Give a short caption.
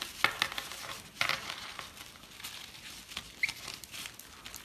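Paper towel rustling and crinkling as a young hand-reared lovebird chick is picked up and handled, with scattered soft clicks and a couple of brief faint high cheeps from the chick.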